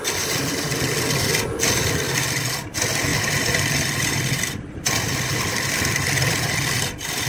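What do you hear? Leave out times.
Wood lathe running with a tool rasping against the spinning wood: a steady low hum under a rubbing, scraping noise, broken by many short gaps.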